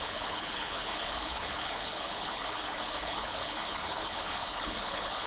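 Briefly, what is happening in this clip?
Steady rush of river water pouring over a weir.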